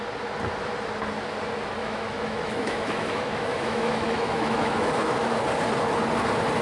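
Electric locomotive hauling a long freight train approaching, a steady hum and rumble of the train that grows steadily louder as it nears.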